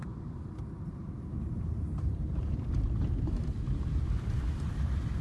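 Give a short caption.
Car road noise heard from inside the cabin while driving.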